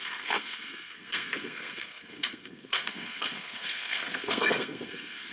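Loaded plastic sled dragged over snow: a crackly scraping hiss from the hull, with irregular sharp crunches from footsteps and the sled bumping over crusted snow.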